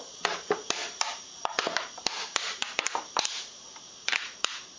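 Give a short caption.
Clear plastic bottle crackling and snapping irregularly as it crumples under suction from a refrigerator-compressor vacuum pump.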